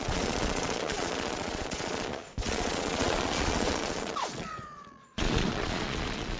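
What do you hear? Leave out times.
Sustained rapid automatic gunfire from submachine guns, loud and nearly continuous.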